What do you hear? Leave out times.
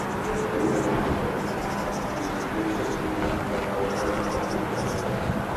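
Marker writing on a whiteboard: runs of short, high-pitched strokes with pauses between them, over a steady low hum.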